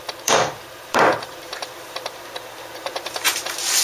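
Two sharp knocks on wood, about two-thirds of a second apart, then faint scattered scratching and rubbing that grows louder near the end.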